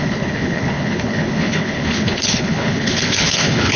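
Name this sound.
handling noise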